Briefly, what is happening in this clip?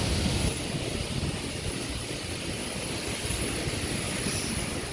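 Boeing 737-400 freighter's CFM56 turbofan engines running at taxi power, with a steady high whine.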